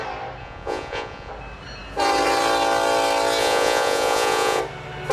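Diesel freight locomotive's air horn: two short blasts, then one long blast of about three seconds and a brief toot near the end, over the low rumble of the passing train.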